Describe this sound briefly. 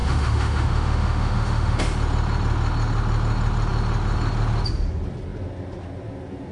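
School bus engine started with the key and running.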